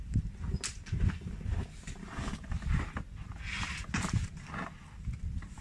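Footsteps in snow as a person walks up to a table, then handling sounds, over a steady low rumble.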